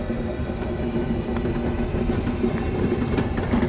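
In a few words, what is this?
steam whistle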